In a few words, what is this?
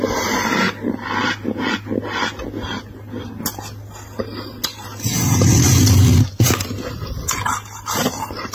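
frost scraping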